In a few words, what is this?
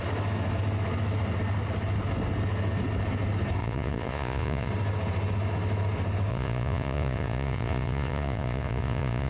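boat engine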